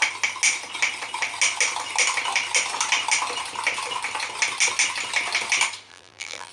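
Fork beating egg and sugar in a ceramic mug: a fast, steady run of clinks as the metal tines strike the inside of the mug. The beating stops near the end, followed by a couple of single taps.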